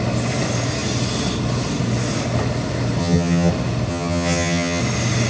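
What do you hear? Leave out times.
Industrial steam iron pressing wool suit trousers, releasing steam in several short hisses over a steady low machine hum.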